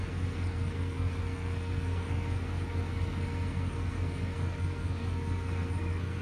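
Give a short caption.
Steady low mechanical hum, like a motor or engine running.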